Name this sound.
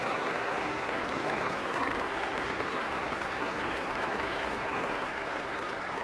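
applause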